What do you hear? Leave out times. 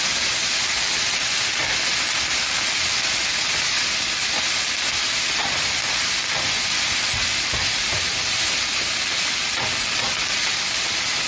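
Chopped baby kale sizzling in butter in a hot skillet, a steady frying hiss, with a few soft clicks as tongs toss the leaves.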